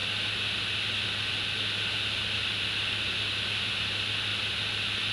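Steady hiss with a low electrical hum from a nest camera's live audio feed, unchanging throughout, with no distinct bird calls.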